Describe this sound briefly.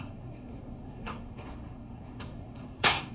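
Plastic canary nest box panels handled and snapped together: a few light clicks and taps.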